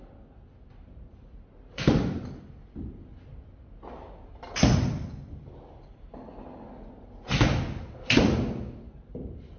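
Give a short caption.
Ray Cook RX-2 putter striking golf balls.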